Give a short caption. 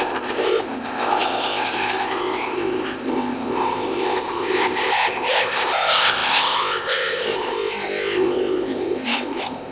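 Several vintage Formula 1 car engines running together, with throttle blips and revs rising and falling.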